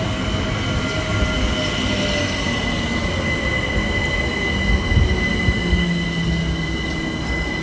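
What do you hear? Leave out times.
London Overground Class 378 Capitalstar electric train arriving and slowing. The whine of its motors falls in pitch as it brakes, over a rumble, with a steady high-pitched squeal.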